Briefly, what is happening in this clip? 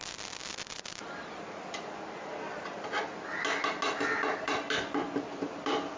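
A knife blade scraping and prying melted drinking-straw plastic on top of a metal pot.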